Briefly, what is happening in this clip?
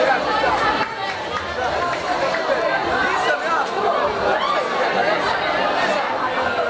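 Crowd chatter: many young people talking at once around banquet tables, their voices overlapping into a steady babble in a large hall.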